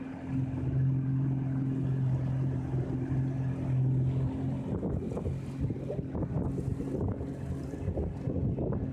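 Small outboard motor on an aluminum fishing boat running steadily at low cruising speed, a constant low hum. From about halfway through, choppy wind buffeting on the microphone grows over it.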